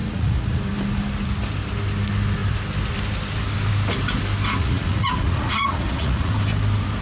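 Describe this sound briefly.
Light rattling and a few sharp clicks as mountain bikes are handled and lifted into a wooden rack in the back of a cargo van, over a steady low hum.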